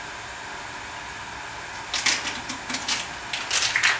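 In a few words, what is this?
plastic bag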